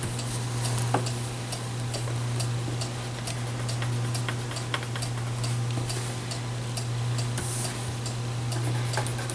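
Colored pencil working on paper over a wooden table: faint, light ticks and scratches at an uneven pace, over a steady low hum.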